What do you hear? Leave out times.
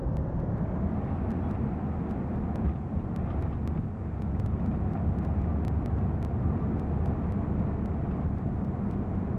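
Steady road and engine noise of a car driving along a city street, picked up from inside the moving car.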